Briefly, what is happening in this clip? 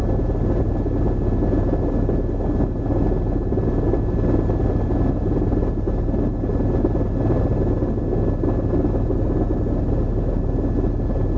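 Steady low drone of a news helicopter's rotor and engine, heard from inside the cabin through the reporter's microphone.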